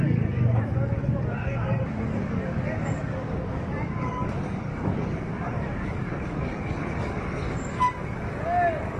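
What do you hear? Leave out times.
Busy street crowd: many voices talking at once over vehicle engines and traffic noise, with short horn toots now and then.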